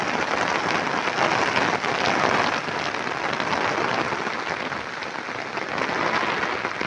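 Heavy rain falling steadily: a dense hiss of countless small drop impacts.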